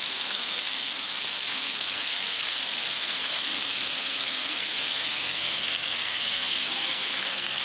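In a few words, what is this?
rain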